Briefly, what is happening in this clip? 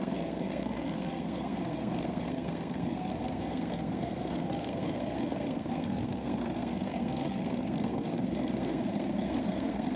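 Tractor engine running steadily under load, driving a DIFCO rotary implement as it works through the soil.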